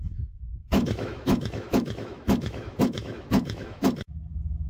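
AR-15 rifle fired semi-automatically: seven shots, about two a second, starting about a second in. The audio cuts off abruptly after the last shot, leaving a low steady background noise.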